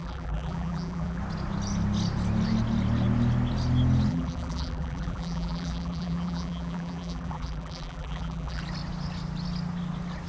Pont du Lit du Roi, via rhôna, Massignieu-de-Rives, France - hirondelles
Via Rhôna sous le pont du Lit du Roi. Quelques bruissements des eaux du Rhône et les hirondelles en chasse.
21 July 2021, 17:10